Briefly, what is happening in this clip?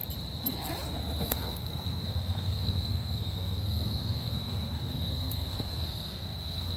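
Crickets trilling, one steady high-pitched note that never lets up, with a few short rustles and light knocks scattered through.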